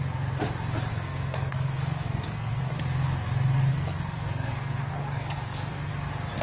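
Scattered computer mouse clicks, about eight at uneven intervals, over a low steady hum.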